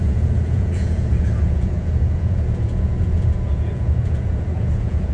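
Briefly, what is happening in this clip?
Inside an Alexander Dennis Enviro400 MMC double-decker bus under way: a steady deep drone of engine and road noise.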